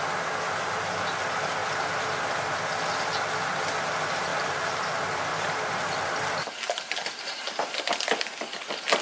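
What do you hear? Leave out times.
A steady hiss.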